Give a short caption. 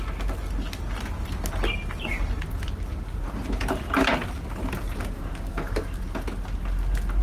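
Mice moving about in and around a wire-mesh cage trap: faint scrabbling and small clicks.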